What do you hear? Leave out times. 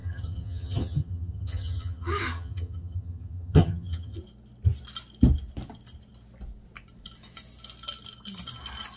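Table sounds while eating: scattered sharp clinks and knocks of a glass and dishware.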